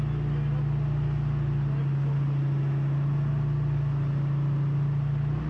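Forklift engine running steadily with a constant low hum as it carries a flatbed tow-truck bed.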